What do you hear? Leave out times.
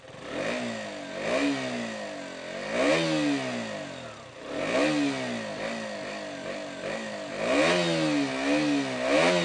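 KTM Duke 125's 125cc liquid-cooled single-cylinder engine, heard at the stock exhaust, being blipped repeatedly on the stand.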